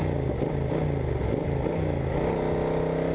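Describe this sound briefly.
Yamaha Super Tenere 1200's parallel-twin engine under way.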